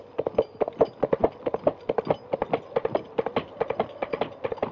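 Two coconut half-shells knocked together in a quick galloping clip-clop, standing in for a horse's hooves.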